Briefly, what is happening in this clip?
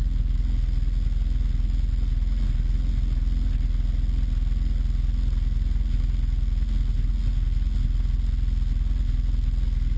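Snowmobile engine running at a steady, unchanging speed.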